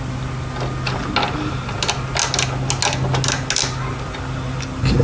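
Ratchet wrench with a 5 mm Allen bit clicking in quick, uneven runs as it works a brake-line bracket bolt loose, over a steady low hum.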